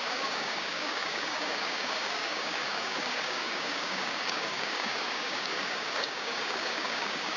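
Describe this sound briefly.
Steady heavy rain falling on forest foliage, a dense even hiss.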